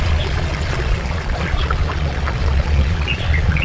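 Small tour boat under way on a calm canal: a steady low rumble with water rushing and splashing along the hull. A few brief high chirps come near the end.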